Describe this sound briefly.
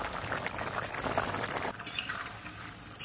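Egg and cauliflower curry bubbling at a simmer in a kadai over a wood fire, a steady crackling and popping.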